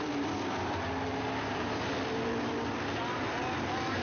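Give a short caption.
A field of dirt-track modified race cars running at speed, their V8 engines at high revs with several cars' engine notes overlapping continuously as they circle the track.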